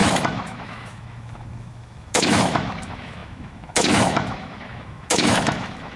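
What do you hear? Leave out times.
Smith & Wesson M&P15 Sport II AR-15 rifle firing .223 rounds semi-automatically, one shot at a time.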